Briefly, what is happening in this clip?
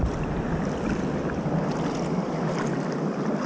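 Steady wind buffeting the microphone over water lapping at the river's edge.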